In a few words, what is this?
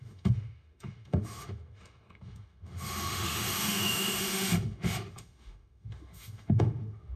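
cordless drill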